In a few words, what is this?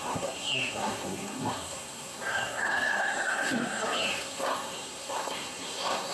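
rooster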